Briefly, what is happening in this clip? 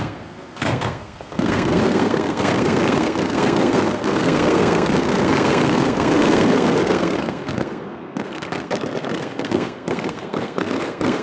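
Fireworks display going off: a few separate bangs first.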